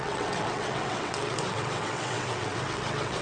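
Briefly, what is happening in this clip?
A clear photopolymer rubber stamp being cleaned off-camera: a steady rubbing, scrubbing noise.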